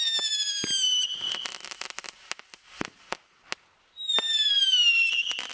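Two whistling consumer fireworks going off, each a high whistle sliding down in pitch for about a second and a half. Each whistle is followed by a scattered string of sharp crackling pops.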